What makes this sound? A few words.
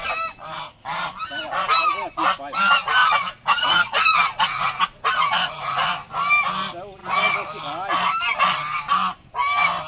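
goose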